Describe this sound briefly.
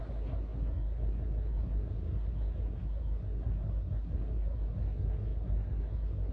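Passenger ferry under way, its engine giving a loud, steady low rumble, heard from the open deck.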